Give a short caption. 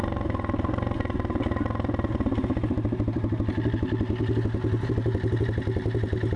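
Open-piped 110cc four-stroke single-cylinder pit bike engine, a tuned Honda-type unit with a 24 carburettor and a gutted exhaust.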